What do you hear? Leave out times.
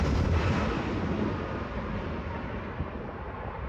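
Airbus A320-200 jet airliner on final approach with gear down, flying overhead.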